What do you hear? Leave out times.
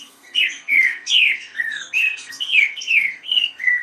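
Caged green-winged saltators (trinca-ferro) singing against each other.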